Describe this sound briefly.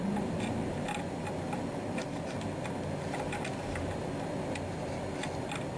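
Irregular light clicks and taps of fingers handling a plastic scale-model engine while fitting a rubber fan belt over its pulleys, about a dozen in all, over a steady low background rumble.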